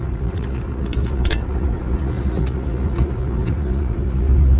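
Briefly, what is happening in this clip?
Road noise heard inside a moving car: a steady low rumble of engine and tyres.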